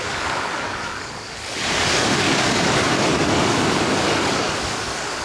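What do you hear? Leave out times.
Black Sea surf breaking and washing up a pebble beach.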